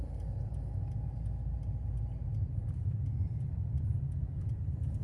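A car driven slowly, heard from inside the cabin: a steady low engine and road rumble.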